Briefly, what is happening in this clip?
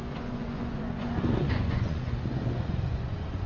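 Street traffic, with a motor vehicle's engine running close by over a steady low rumble.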